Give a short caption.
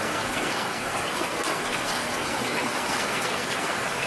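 Heavy rain falling steadily: an even hiss with scattered sharper ticks of individual drops.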